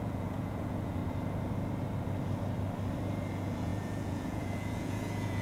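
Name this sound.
RC airplane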